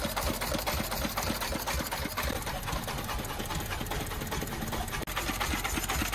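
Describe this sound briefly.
Single-cylinder horizontal diesel engine of a three-wheeled công nông truck running with a rapid, even chugging beat, with a mini excavator's engine also working.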